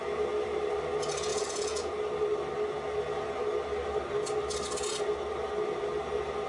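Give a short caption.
Metal lathe running with a steady hum while a tool scrapes on the turning steel shaft, with two brief sharper, higher scraping bursts.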